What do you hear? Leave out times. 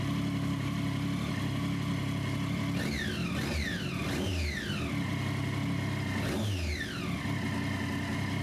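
Triumph Daytona 675R's 675 cc inline-three engine idling steadily, running with its cooling system freshly refilled after a full coolant change.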